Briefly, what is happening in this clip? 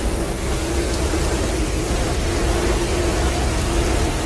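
Steady engine drone and road noise inside the cab of a semi-truck on the move, with a constant hum under an even hiss.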